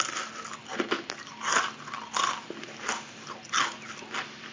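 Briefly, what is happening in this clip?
Crackers spread with cream cheese being bitten and chewed right at the microphone.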